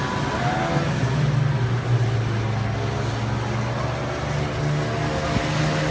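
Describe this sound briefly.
Outboard motors running hard, driving inflatable boats across the water.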